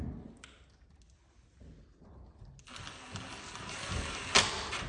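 Light knocks of handling the lock in the door, then a cordless drill-driver running for about three seconds as it drives a screw through the mortise lock's faceplate. Two sharp clicks come near the end.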